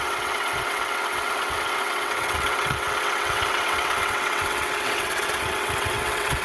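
Milling machine spindle running at about 525 RPM with a 2-flute 1/4-inch end mill taking a light, slow-fed slotting pass in a small rough casting: a steady motor hum under a fine, rapid cutting hiss that grows louder from about halfway through.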